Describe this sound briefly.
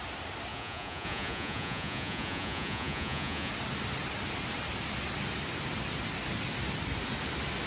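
Steady rushing of a waterfall, a full hiss of falling water.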